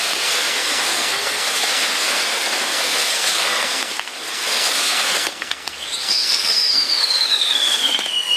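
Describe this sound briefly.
Fireworks crackling and fizzing continuously.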